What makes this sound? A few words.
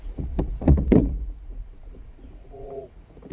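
kayak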